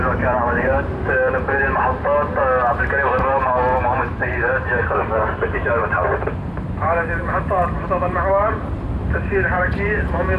LA BAIGNOIRE DES AGITÉS/Radio cops at the corner - LA BAIGNOIRE DES AGITÉS/Radio cops at the corner Aleppo syria